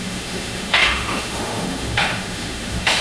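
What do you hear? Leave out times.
Kottu roti being chopped and mixed on a flat-top griddle: two metal blades clank against the steel plate in irregular runs of strikes over a steady sizzle.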